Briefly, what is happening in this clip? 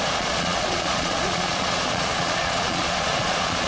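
Fountain jets splashing down into a pond: a steady rushing hiss of falling water.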